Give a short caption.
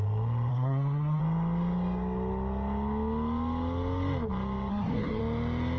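Stage 2 tuned BMW M340i's turbocharged 3.0-litre straight-six pulling hard through the gears: the engine note climbs in pitch and drops sharply at each upshift, several times over.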